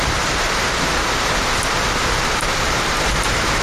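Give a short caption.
Steady rumble and hiss inside a moving Amtrak Superliner passenger car.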